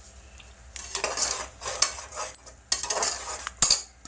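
Perforated metal spoon stirring and scraping through thick masala paste in a pressure cooker, mixing in freshly added ground spices. Three rounds of scraping, each ending in a sharp clink of the spoon against the side of the pot.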